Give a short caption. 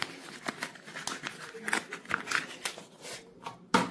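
A thin cardboard soap box being torn open by hand: crackling rips and paper rustling.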